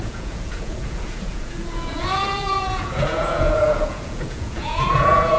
Ispagnac, France - The sheephorn
Henceforth, habitual sheep yellings, because of the missing lambs.
4 March 2015